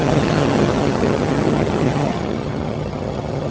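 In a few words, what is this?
sea waves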